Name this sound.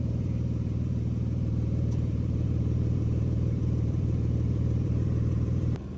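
car engine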